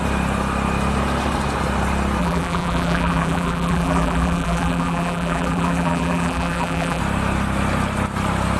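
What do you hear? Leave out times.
Motorcycle engine running steadily while wading through deep floodwater, with the water nearly up to the spark plug and the exhaust under water.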